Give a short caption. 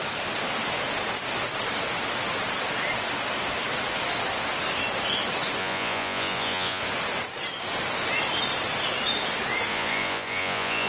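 Birds chirping and calling with short high notes over a steady rushing background noise.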